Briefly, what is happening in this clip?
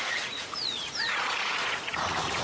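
Brumby horses snorting.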